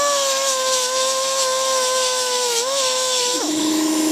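Small handheld rotary grinder running at full speed with a steady whine, dipping slightly about three seconds in, then dropping to a lower pitch at about three and a half seconds as it bears down on the end of a band saw blade, grinding it clean for a silver-solder joint.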